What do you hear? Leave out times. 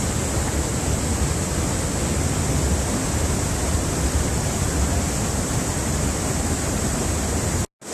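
Mountain creek rushing through a narrow rock gorge and over rapids, a steady rush of whitewater.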